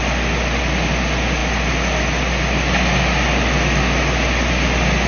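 Steady low hum and hiss of room tone through the altar microphone, with no distinct events.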